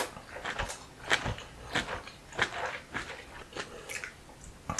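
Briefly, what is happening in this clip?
Close-miked eating sounds: wet chewing and bites of sauce-drenched king crab meat, a steady string of short clicks and smacks.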